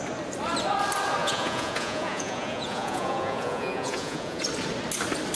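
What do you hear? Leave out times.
Foil fencing: many sharp clicks of blades meeting and knocks of shoes stamping on the piste, under a steady murmur of voices in a large, echoing hall.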